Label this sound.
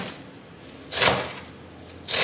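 chopping and frying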